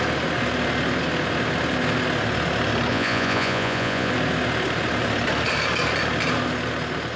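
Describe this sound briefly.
Husqvarna two-stroke chainsaw at full throttle cutting through a log, its high whine sagging and picking back up several times as the chain bites.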